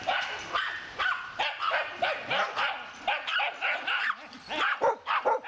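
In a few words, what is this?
dog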